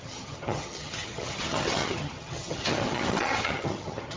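Rustling and scuffing of a Kriega R30 backpack's fabric as a couch pillow is pushed into it, with a sharper knock about three and a half seconds in.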